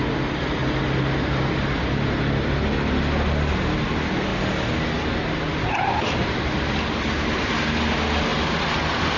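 Steady city street traffic noise, with one brief sharp sound about six seconds in.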